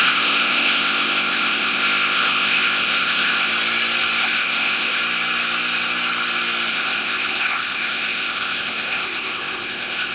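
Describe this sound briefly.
Small off-road vehicle engine running under load along a rough track.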